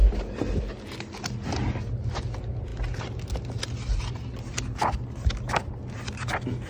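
Paper pages of a hardcover book being leafed through by hand: a run of short, quick rustles and page flicks. There is a soft low thump just after the start.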